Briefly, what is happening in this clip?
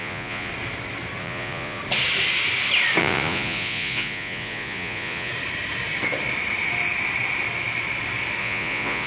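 Refrigerator door gasket corner welding machine: a steady high whine throughout.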